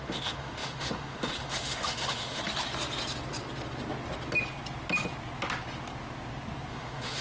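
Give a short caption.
Hands handling an EPP foam RC airplane: foam and plastic rubbing, with scattered light clicks and knocks.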